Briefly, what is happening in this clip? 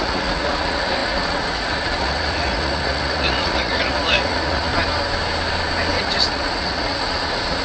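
Steady road noise inside a moving car at highway speed: tyres on asphalt and wind with a low engine drone underneath.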